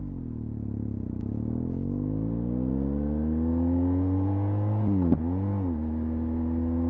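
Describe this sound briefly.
BMW R1200GS Adventure's flat-twin boxer engine breathing through an Akrapovic HP exhaust while riding.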